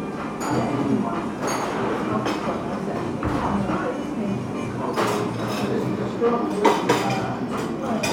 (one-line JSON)
{"title": "Street Sounds and Busy Cafe, Woodbridge, UK", "date": "2022-02-08 12:49:00", "description": "Street sounds with a guitarist busker then into a busy cafe for lunch. The coffee machine is in front and people at tables all around mostly on the left. There is some gentle low cut applied due to noisy fans.\nMixPre 6 II with two Sennheiser MKH 8020s", "latitude": "52.09", "longitude": "1.32", "altitude": "8", "timezone": "Europe/London"}